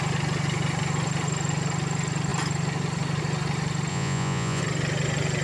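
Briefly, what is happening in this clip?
Toyota Corolla's 2E 1.3-litre four-cylinder carbureted engine idling steadily.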